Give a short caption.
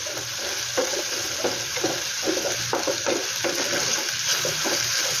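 Sliced bell peppers, tomatoes and onions sizzling in oil in a frying pan, stirred and scraped with a wooden spatula.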